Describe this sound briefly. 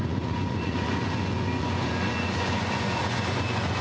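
Freight train rolling past close by, its intermodal spine cars loaded with highway trailers giving a steady rumble and rattle of wheels on rail.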